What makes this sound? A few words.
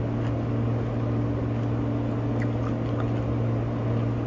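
appliance hum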